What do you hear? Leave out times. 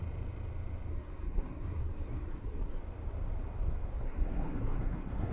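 Motorcycle riding along a road: a steady engine-and-road rumble, heaviest in the low end, with no sudden events.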